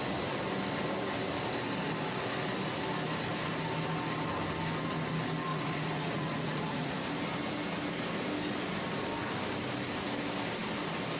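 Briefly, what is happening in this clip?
Rotary drum wood shavings dryer and its conveyors running: a steady mechanical din of motors and moving machinery, with a few faint steady hums in it.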